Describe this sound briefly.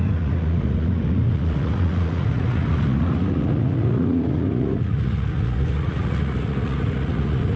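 Nissan Patrol's swapped-in LS6 V8 engine running under load and revving.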